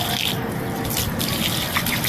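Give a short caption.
Water pouring and trickling from a plastic bottle onto sand.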